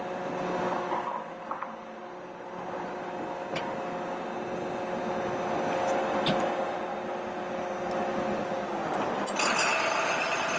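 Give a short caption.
Bucket truck running steadily with several steady whines.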